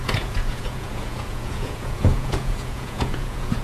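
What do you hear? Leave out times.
Cardboard packaging being handled: faint scattered taps, clicks and scrapes as a small box's outer sleeve is unfolded and slid off, over a steady low hum.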